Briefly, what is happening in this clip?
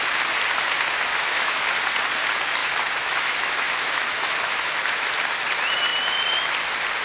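A large indoor audience applauding steadily, starting all at once.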